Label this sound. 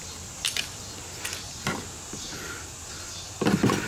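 fuel can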